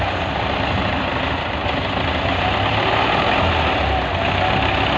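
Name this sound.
tractor engine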